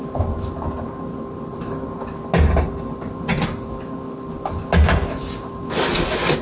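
Two sharp knocks about two and a half seconds apart, then a short rustling scrape, from things being handled and set down, over a faint steady electrical hum.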